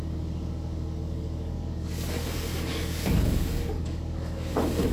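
Building-site work sounds: a steady low mechanical hum, a hiss starting about two seconds in, then a heavy thump followed by a sharper knock, as lumber is handled during floor-joist installation.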